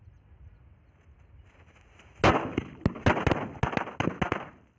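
A 100-wala string of firecrackers bursting in shallow water. A hiss grows for about two seconds, then a rapid run of about ten sharp bangs follows over about two seconds, the first one the loudest.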